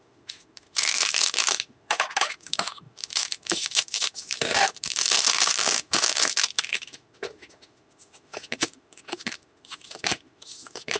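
Foil wrapper of a Panini Select hockey card pack crinkling and tearing open, in dense bursts through the first half. Softer, scattered clicks and rustles of the trading cards being handled follow near the end.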